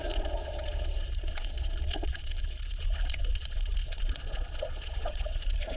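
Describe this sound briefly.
Underwater sound picked up by a submerged camera over a coral reef: a steady, muffled low rumble of moving water with many scattered clicks and crackles.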